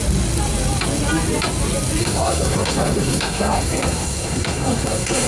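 Metal spatula chopping and scraping chicken and vegetables on a hot steel flat-top griddle, with sizzling under it. The spatula strikes the plate in sharp clacks about every half second.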